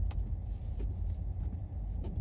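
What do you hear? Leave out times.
Steady low road rumble heard inside a rear-wheel-drive Dodge's cabin while driving on a snow-covered road, from the tyres and drivetrain. A few faint clicks and rattles sound here and there.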